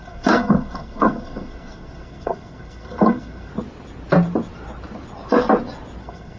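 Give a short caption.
Hand wiring work in a plastic electrical enclosure.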